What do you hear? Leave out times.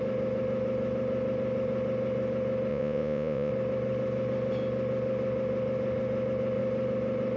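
Kitchen range hood extractor fan running steadily.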